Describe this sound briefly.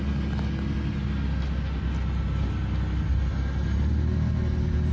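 Compact tractor engine running steadily under load.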